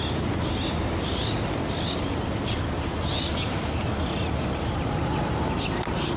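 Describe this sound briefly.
Insects chirping.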